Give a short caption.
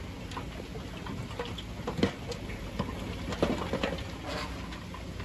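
Dump truck engine running steadily as the bed tips up, with rocks sliding out of the bed and clattering onto the stone pile.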